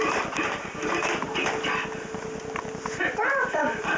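A young child's short, high-pitched vocal sound, bending up and down in pitch, about three seconds in. Before it there are a faint steady tone and a few light taps.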